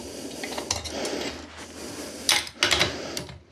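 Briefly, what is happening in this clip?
Parallette bars and their fittings being handled and screwed together: a run of irregular metallic clinks, knocks and scraping as the parts are twisted and slid into place.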